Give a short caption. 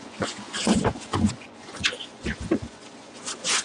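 Cardboard box and clear plastic bag being handled: a series of short rustles and scrapes as a football helmet is lifted out of its box and its plastic wrapping is pulled open.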